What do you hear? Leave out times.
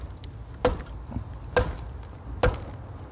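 Batoning a log.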